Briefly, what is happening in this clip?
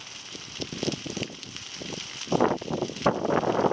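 A large bonfire of pruned green branches burning, its flames rushing and crackling in uneven surges.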